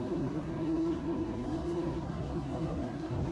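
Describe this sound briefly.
DFW Skylink automated people-mover train running, heard from inside the car.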